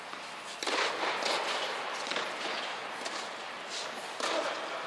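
Tennis balls popping off rackets or bouncing on an indoor hard court, with each sharp hit echoing under the dome: three hits in the first two and a half seconds and another near the end.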